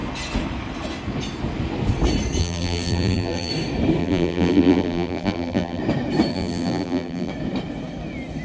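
Rail vehicles rolling along the track and over points: a steady low rumble with irregular clicks and clacks of wheels over rail joints.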